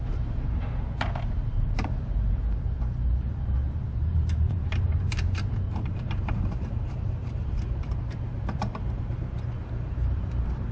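Scattered small clicks and clinks of hands working the brake-line fittings on a van's master cylinder, in a few quick clusters, over a steady low hum.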